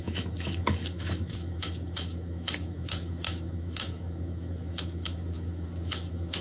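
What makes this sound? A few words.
scissors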